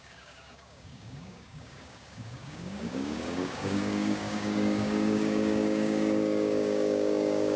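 Off-road vehicle's engine revving up over about a second and a half, then held steady at high revs.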